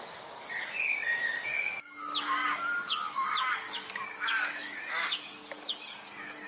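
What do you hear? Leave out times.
Garden birds singing and chirping, a busy mix of short warbling calls.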